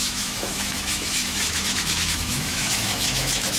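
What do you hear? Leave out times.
Hands rubbing shaving foam over a bald scalp, close to the microphone.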